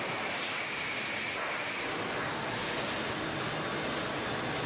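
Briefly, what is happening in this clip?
Guardrail galvanizing line running: a loud, steady hiss with machinery noise underneath.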